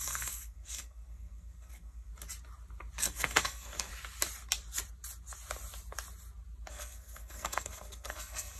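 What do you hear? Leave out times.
Pages of a Vogue magazine being handled: a hand rubbing and pressing the wrinkled paper and turning pages, giving irregular crisp rustling and crinkling with scattered sharp ticks.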